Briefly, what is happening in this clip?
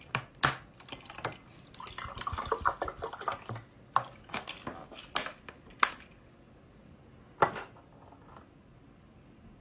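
A plastic water bottle and a glass tumbler handled on a table: a run of clicks and knocks, water poured into the glass.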